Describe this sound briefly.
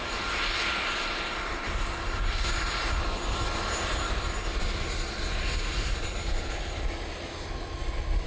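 Aircraft engines running.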